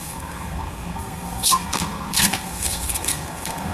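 Tarot cards being handled on a tabletop: after a quiet first second and a half, a string of faint flicks and taps as cards are drawn from the deck and laid down.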